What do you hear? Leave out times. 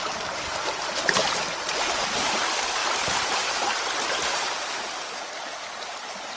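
Rushing water of a shallow stream, with splashing as someone wades through it dragging a bicycle and trailer.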